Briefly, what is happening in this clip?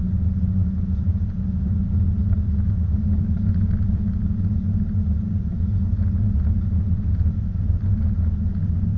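Car driving on a snow-covered road, heard from inside the cabin: a steady low rumble of engine and tyre noise.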